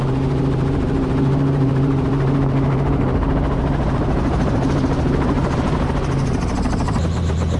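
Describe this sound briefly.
Robinson R44 Raven II helicopter in flight.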